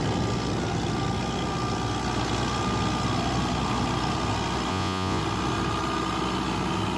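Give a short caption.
New Holland 7056 4WD tractor's diesel engine running steadily under load while its rear rotavator churns flooded paddy mud, with a steady whine from the drive.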